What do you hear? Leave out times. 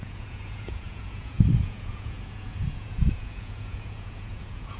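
Distant, steady low rumble of a Boeing 737-800's CFM56 jet engines as the airliner passes high overhead.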